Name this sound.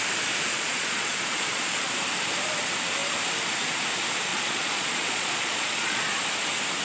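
waterfall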